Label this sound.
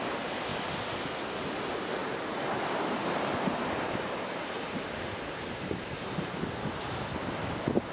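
ocean waves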